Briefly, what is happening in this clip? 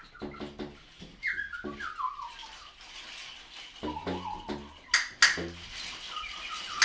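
Sparse free-improvised wind playing: short, chirping, whistle-like high notes that jump and slide about, scattered with sharp clicks.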